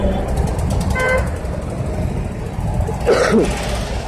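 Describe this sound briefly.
Highway traffic running past: a steady rumble of trucks and motorcycles.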